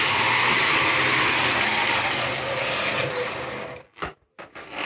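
Model train, a fire-brigade train hauled by a model BR 132 'Ludmilla' diesel locomotive, running along the layout track: a steady motor whir with wheel noise that dies away about three and a half seconds in, followed by a few faint knocks.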